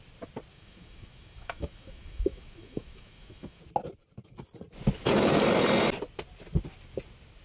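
Electric mini chopper, its motor head set on a stainless-steel bowl, run in one short burst of about a second, chopping onion, carrots, celery and garlic small. Light clicks and knocks come from handling the bowl and motor head around it.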